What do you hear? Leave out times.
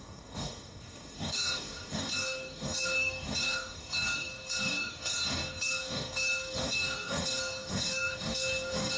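Narrow-gauge steam locomotive 099 903-7 working a train past at low speed.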